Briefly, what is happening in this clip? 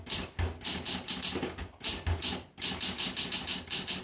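Olympia SM2 portable manual typewriter.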